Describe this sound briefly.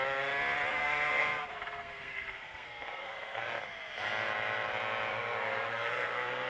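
Twin McCulloch 87 cc (5.3 cu in) two-stroke kart engines running at race speed. Their pitch falls several times as the throttle is lifted for corners.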